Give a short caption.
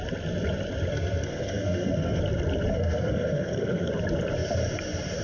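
Muffled underwater sound picked up inside a camera housing on a scuba dive: a steady low rumble of water.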